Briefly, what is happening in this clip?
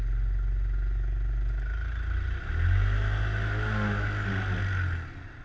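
ATV engines idling with a steady low rumble.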